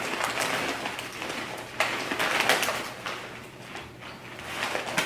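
Plastic potato-chip bag crinkling as a hand rummages in it, mixed with the crunch of chips being chewed close by. The crackling is densest about two seconds in and thins out near the end.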